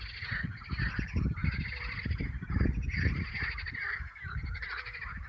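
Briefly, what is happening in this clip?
A dense spring chorus of frogs: many overlapping calls in rapid pulsed trills, with no pause. A low rumble comes and goes underneath.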